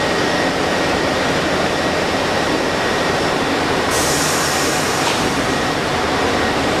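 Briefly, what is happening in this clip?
R62A subway train at the platform: a burst of air hiss.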